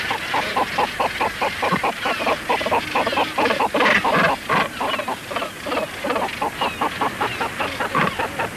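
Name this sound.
gannet chick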